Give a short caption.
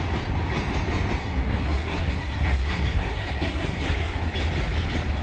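Freight wagons of a long goods train rolling past close by: a steady low rumble with the clickety-clack of wheels over rail joints.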